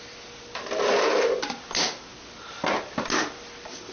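Reusable rubber paintballs (reballs) poured from a pod into an Empire Prophecy paintball loader, rattling in for about a second, followed by three sharp clicks as the loader and marker are handled.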